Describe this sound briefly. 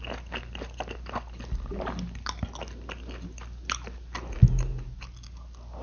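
Close-miked chewing of a mouthful of tteokbokki, with many small sharp mouth clicks.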